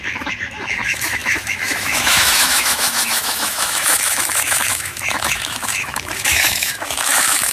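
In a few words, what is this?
duck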